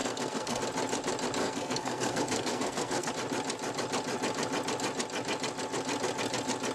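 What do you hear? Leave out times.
Brother NV2600 computerized embroidery machine stitching a design: rapid, even needle strokes over a steady motor tone, running without pause.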